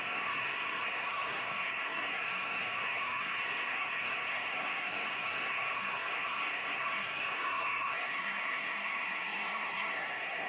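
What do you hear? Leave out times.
Electric food processor motor spinning up and running with a steady high whine as its blade grinds minced meat with onion, green chillies, herbs and spices into a smooth kebab paste.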